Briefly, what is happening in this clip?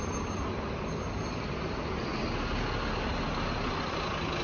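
City bus's engine running close by, a steady loud noise, as the bus pulls away from the stop.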